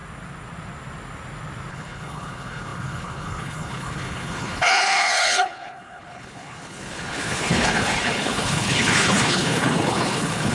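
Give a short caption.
A RoLa rolling-highway freight train, an Re 486 electric locomotive hauling lorries on low-floor wagons, approaches with a rising rumble.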